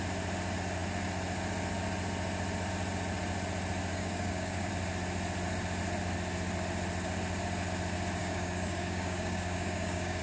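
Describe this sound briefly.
Pontiac Sunfire's 2.2 L Ecotec four-cylinder engine idling steadily.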